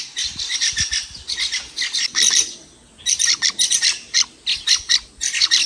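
Small songbirds squawking in quick runs of short, harsh, high calls, with a brief lull about halfway through.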